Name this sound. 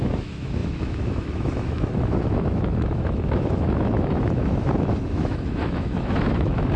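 wind noise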